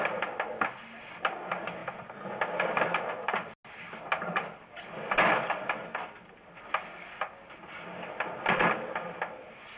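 Sewer inspection camera's push cable being pulled back and fed onto its reel: irregular clicking and rattling, with two sharp louder knocks about five and a half and eight and a half seconds in.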